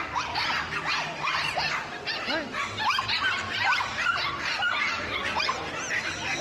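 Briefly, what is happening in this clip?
Several puppies yipping and whining in quick, overlapping high calls.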